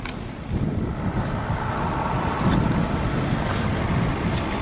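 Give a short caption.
Snow being brushed and pushed off a snow-covered car.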